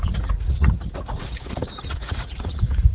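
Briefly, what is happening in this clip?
Knife cutting and scraping meat loose inside a snapping turtle's shell: scattered sharp clicks and wet handling noises.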